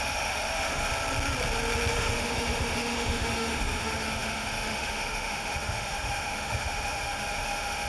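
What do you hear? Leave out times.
Suzuki GSX-R sportbike's inline-four engine running at a steady cruising speed over a constant rush of wind and road noise.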